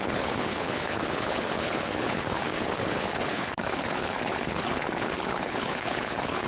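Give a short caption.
Heavy shower rain falling on corrugated roof sheets, a dense steady patter.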